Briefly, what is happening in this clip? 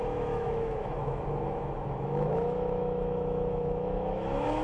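Car engine heard from inside the cabin while driving at about 45–55 mph on a winding road, its pitch rising and falling as the throttle opens and closes through the curves.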